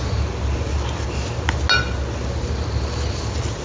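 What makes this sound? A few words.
mixing bowl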